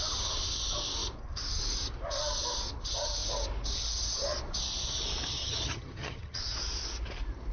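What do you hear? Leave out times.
Aerosol spray paint can spraying in about eight short hissing bursts with brief pauses between them, paint being laid on in quick passes.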